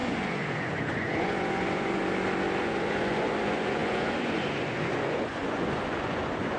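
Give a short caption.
Motorcycle engine pulling away and accelerating through the gears.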